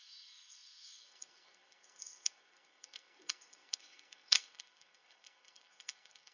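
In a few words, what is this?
campfire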